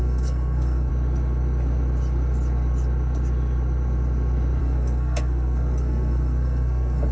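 A steady low hum runs under the soft hiss of greens steaming in a frying pan. A few light clicks come from a utensil stirring in the pan.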